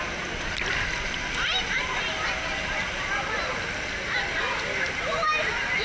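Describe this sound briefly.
Pool water sloshing and lapping against a GoPro held at the waterline.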